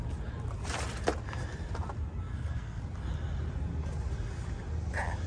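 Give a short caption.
Footsteps on gravel, irregular steps and scuffs, over a steady low rumble.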